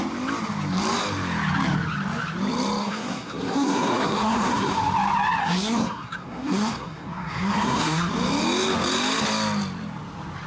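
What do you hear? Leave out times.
A car doing donuts.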